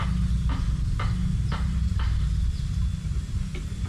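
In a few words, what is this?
ambience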